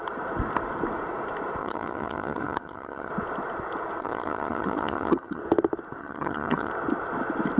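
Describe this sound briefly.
Muffled underwater ambience on a coral reef: a steady dull rush of water with scattered crackles and clicks, dropping away briefly a few times.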